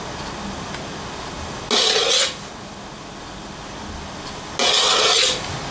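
A metal spoon scrapes against a stainless steel mixing bowl while scooping sour cream, twice: about one and a half seconds in and again about four and a half seconds in, each scrape lasting about half a second.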